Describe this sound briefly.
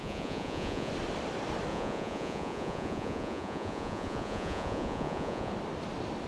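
Surf breaking on a sandy beach in strong wind.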